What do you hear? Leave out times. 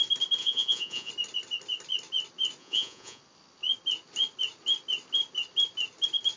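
Mechanical singing-bird automaton whistling a birdsong.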